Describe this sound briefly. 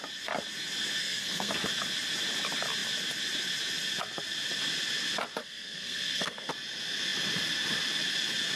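Rustling and scattered knocks and clicks of a backpack and hollow blue plastic pipe pieces being handled and laid on a foam mat, over a steady high insect drone and the hiss of a stream.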